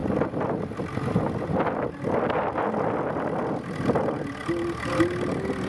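Engine of a grey Ferguson TE20 tractor running at low speed as it pulls a loaded passenger trailer past close by.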